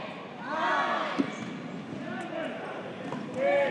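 Players' shouts echoing in a gymnasium during a dodgeball game. A single sharp smack of a rubber dodgeball hitting about one and a half seconds in.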